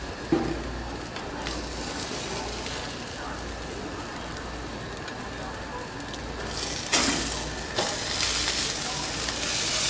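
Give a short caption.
Blacktip shark steaks sizzling on a gas grill's grates, a steady hiss, with a few sharp clinks and scrapes of a metal spatula against the grill.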